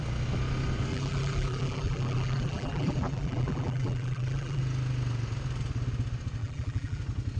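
ATV engine running steadily as the quad rides along a dirt trail. Near the end the engine note turns to a fast, even pulsing as it drops to low revs and the machine slows.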